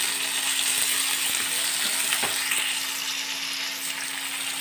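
Chopped tomatoes sizzling in hot oil with browned onions in a steel kadai as they are stirred with a steel spoon, which clicks against the pan about two seconds in. A steady low hum runs underneath.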